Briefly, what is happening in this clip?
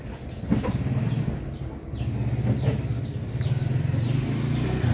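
A motor vehicle's engine running close by, a steady low rumble, with birds chirping over it.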